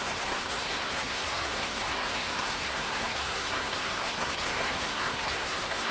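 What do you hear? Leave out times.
A steady, even rush of flowing stream water.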